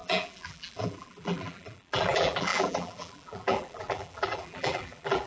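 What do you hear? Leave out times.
Small screwdriver working wire terminal screws.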